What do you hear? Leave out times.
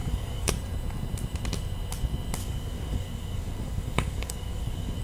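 Large wood bonfire crackling.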